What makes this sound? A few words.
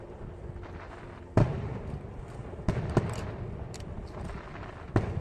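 fireworks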